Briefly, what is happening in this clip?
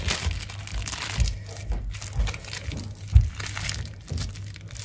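Thin plastic bags and plastic film crinkling as they are handled while bagging fermented pork mixture: irregular crackles.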